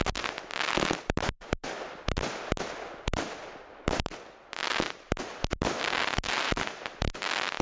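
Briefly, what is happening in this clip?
A Klasek Signature Range 196-shot compound fireworks battery with 20 mm tubes, firing straight shots: a rapid, unbroken string of launches and star bursts, many sharp reports close together.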